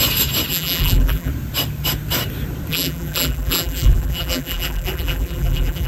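Glass dip pen scratching on paper in many short strokes, as a name, loops, lines and a heart are written out. Two soft low bumps, about a second in and again about four seconds in.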